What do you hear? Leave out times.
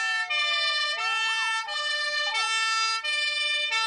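Fire engine sirens.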